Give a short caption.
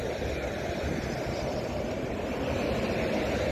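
Pickup truck driving along an orchard dirt track, heard from its open bed: a steady rumble of engine, tyres and wind on the microphone.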